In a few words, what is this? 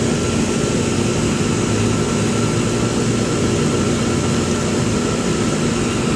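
machine hum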